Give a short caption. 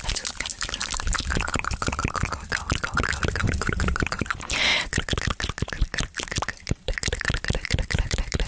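Fast, wet mouth sounds right against a microphone: a dense run of clicks and smacks, with low thumps and rustles from hands moving quickly around the mic.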